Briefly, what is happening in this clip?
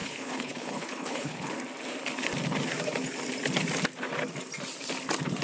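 Intense ACV mountain bike rolling fast down a loose dirt trail: tyres crunching over gravel and dirt, with a steady rattle and frequent clicks and clacks from the bike's frame and drivetrain as it bounces over the bumps.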